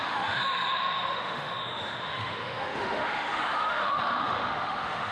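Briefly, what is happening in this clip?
Indoor volleyball rally in an echoing gym: the ball being struck and hitting the court, players' shoes on the court, and players and spectators calling out.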